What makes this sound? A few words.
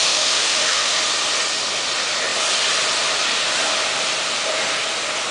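hiss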